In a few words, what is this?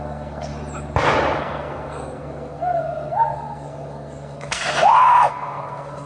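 musket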